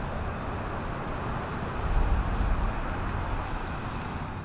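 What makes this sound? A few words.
crickets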